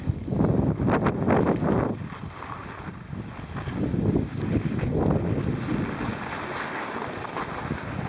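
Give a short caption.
Wind rumbling and buffeting on the microphone of a camera carried down a ski slope at riding speed, together with the hiss and scrape of snowboards sliding on snow.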